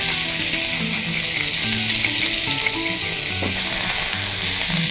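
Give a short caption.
Chicken breast pieces and spicy sausage sizzling steadily in an oiled paella pan on high heat, hot enough that the pan is starting to smoke.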